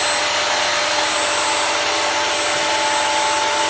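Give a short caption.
Bissell CrossWave wet-dry floor cleaner running steadily in rug mode, its suction motor and brush roll working over a carpet rug, with a constant whine over the rushing air.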